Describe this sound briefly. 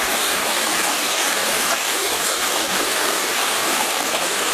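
Shallow rocky stream rushing steadily over stones, with small splashes from hands working fish in the current.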